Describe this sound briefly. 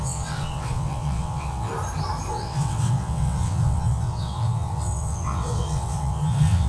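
Small birds chirping now and then over a steady low hum, with light taps and clicks of hands working at a table.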